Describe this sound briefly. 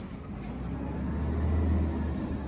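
Natural-gas Peterbilt 320 garbage truck with an Amrep HX-450 automated side-loader arm running.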